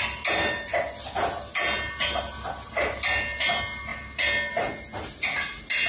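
Wooden spoon scraping and knocking against a pot while sautéing chopped onion in oil, in a quick, uneven run of strokes about three a second, some with a short metallic ring.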